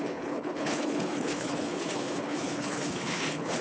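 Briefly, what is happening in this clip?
Plastic packets and wrapping crinkling and rustling as hands handle bangles packed in them, over a steady faint hiss and hum.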